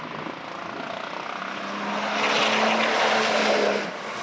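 Diesel pickup truck accelerating hard at full throttle, the engine and turbo noise building to a peak about three seconds in. The sound drops suddenly about four seconds in, as a high whine falls in pitch.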